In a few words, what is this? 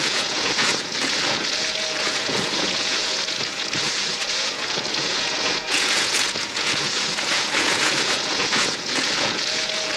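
wrapping paper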